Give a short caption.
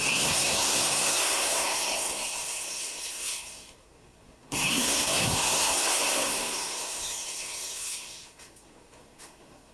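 Power drill boring holes through a plastic kayak hull, with a small bit for screw pilot holes: four bursts of drilling. The first two wind down in pitch as the trigger is let off.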